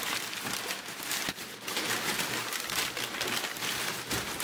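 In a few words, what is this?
packing paper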